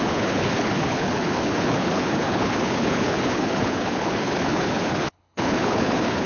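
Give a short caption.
Glacial meltwater river rushing through a narrow rock gorge, a steady roar of white water.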